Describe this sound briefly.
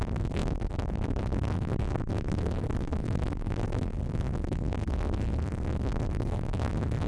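Bell UH-1 Huey helicopter in flight, heard from inside the cockpit: loud, steady rotor and turbine engine noise.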